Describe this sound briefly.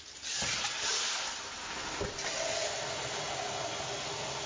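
Water poured into a hot pan of frying tomato paste and garlic, hissing and steaming.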